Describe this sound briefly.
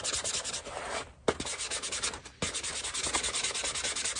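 Leather upper of a boot being hand-sanded or rubbed with rapid back-and-forth strokes, making a steady scratchy hiss.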